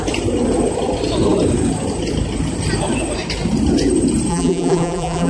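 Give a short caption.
Indistinct voices of several people talking outdoors, under a steady low rumble.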